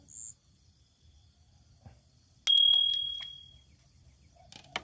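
A single sharp metallic ding, like a small bell struck once, ringing at two high pitches and fading over about a second. A faint click follows near the end.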